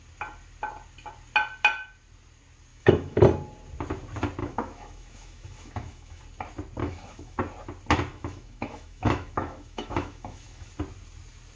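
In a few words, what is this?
spatula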